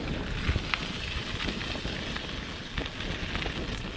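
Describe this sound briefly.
Wind rumbling on the microphone during movement outdoors.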